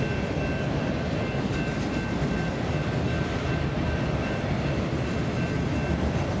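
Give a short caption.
A freight train of autorack cars rolling steadily past, a continuous rumble and rattle of cars and wheels on the rails.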